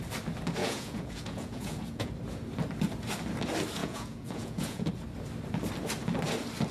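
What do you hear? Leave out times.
Footsteps and shuffling feet of two people stepping and turning on a training floor, a run of soft irregular steps and scuffs over a low room hum.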